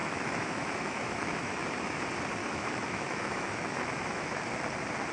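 Monsoon rain falling steadily on flooded paddy fields: an even, unbroken hiss.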